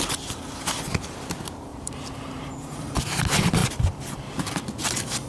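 Rustling, clicks and knocks of camping gear being handled and pulled out of a rucksack, with a busier run of knocks and scrapes about three seconds in.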